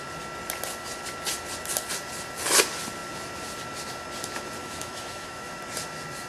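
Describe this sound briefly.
Small sticks crackling and clicking as they are fed into a BioLite wood stove's burn chamber.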